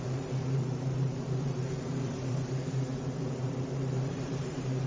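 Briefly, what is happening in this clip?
Air spray gun hissing steadily as clear coat is sprayed onto a car's door and fender.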